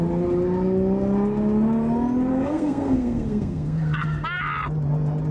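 Nissan Skyline R34's straight-six engine heard from inside the cabin, accelerating with its pitch rising steadily for about two and a half seconds, then dropping as the throttle comes off, and running steadily near the end.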